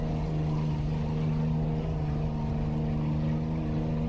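Off-road 4x4's engine running at steady revs, heard from inside the cabin, with a low rumble underneath.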